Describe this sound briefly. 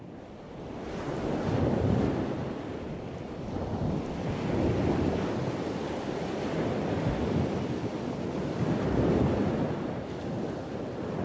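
Ocean waves washing in.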